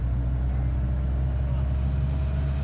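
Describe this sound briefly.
Vehicle engine and road noise heard from inside the cabin while driving, a steady low hum that swells and eases several times with speed.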